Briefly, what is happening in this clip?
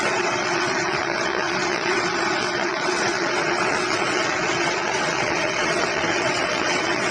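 Straight-line steel wire drawing machine running at speed: its drawing-block capstans and drive motors give a steady, even drone with a couple of held hum tones.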